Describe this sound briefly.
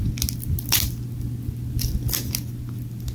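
Foil wrapper of a 2021 Topps WWE NXT trading-card pack crinkling in scattered sharp crackles as fingers pick and pull at its sealed end, trying to tear it open; the seal is stubborn and does not want to give.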